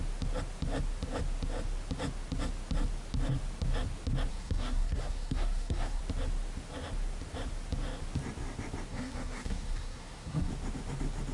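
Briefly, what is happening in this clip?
Colored pencil scratching on drawing paper in quick, short, repeated strokes as the eyes are shaded and outlined.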